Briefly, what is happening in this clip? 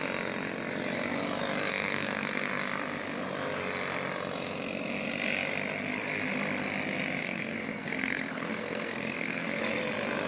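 Several racing karts' small single-cylinder clone engines running at racing speed, a steady buzzing drone whose pitch wavers up and down as the karts work through the turns.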